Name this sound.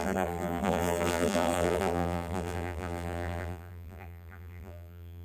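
pouring water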